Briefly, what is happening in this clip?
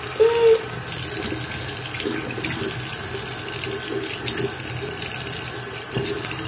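Bathroom sink tap running steadily, with irregular splashes as water is splashed onto the face to rinse off a scrub.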